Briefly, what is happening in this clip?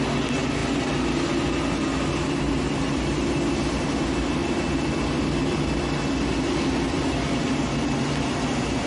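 Heavy-duty Hankook PROTEC-9NC CNC lathe running with a steady hum, as in heavy turning of a steel shaft.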